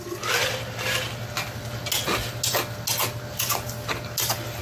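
Close-miked swallowing gulps and wet mouth clicks as a man drinks from a large jug, a run of sharp irregular clicks about two or three a second.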